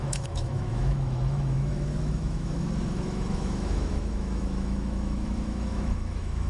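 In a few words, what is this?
car engine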